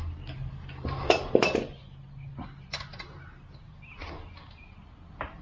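Handling noises from work on a motorcycle fork leg: scattered clicks and knocks of parts, the loudest pair about one and a half seconds in, over a low steady hum.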